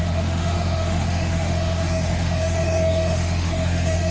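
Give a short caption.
John Deere tractor engine running steadily while powering a Kefeli KF1800 hazelnut harvester, a low drone with a steady whine above it.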